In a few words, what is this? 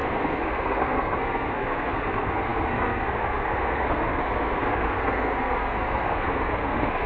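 river water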